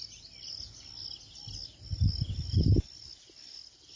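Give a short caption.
Steady pulsing chorus of insects chirping.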